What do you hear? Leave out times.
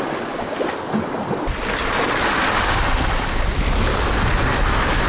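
Wind and sea on a sailboat under way: waves and water rushing past the hull in surging swells of hiss, with wind buffeting the microphone.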